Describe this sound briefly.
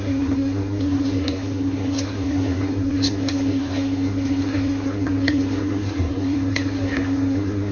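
Metal fork clinking and scraping in an open sardine tin and against a plate, in light scattered clicks.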